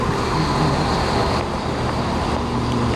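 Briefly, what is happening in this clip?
Southern Class 171 Turbostar diesel multiple unit running slowly alongside the platform close by: a steady diesel engine drone with scattered sharp clicks.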